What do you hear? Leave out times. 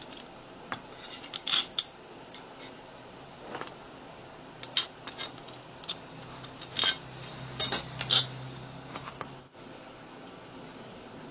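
Steel workpieces and tools being handled.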